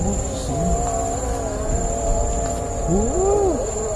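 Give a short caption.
Steady high-pitched trill of insects.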